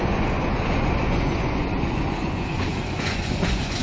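Krupp BB304-class diesel-hydraulic locomotive running past close by with a steady low engine rumble, its wheels clacking over rail joints from about three seconds in.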